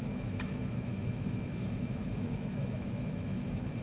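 Cricket trilling steadily, a high fast-pulsing trill, over a low steady hum; a faint click about half a second in.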